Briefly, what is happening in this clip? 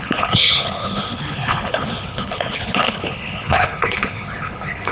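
Plastic basket-weaving wire handled and pulled through knots: irregular light clicks and rustles.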